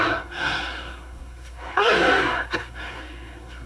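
A woman gasping: a breathy intake at the start, then a sharper voiced gasp with a falling pitch about two seconds in.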